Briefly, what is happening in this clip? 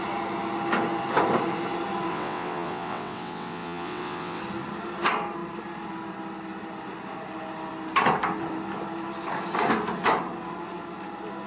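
Komatsu PC160 hydraulic excavator's diesel engine running under load with a steady hydraulic whine that shifts slightly in pitch as the boom and bucket move.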